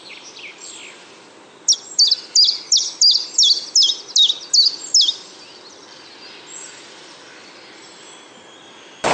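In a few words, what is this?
songbird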